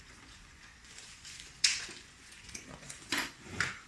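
Sleeved trading cards handled and laid down on a cloth playmat: one sharp tap just under two seconds in, then a few softer taps and slides near the end.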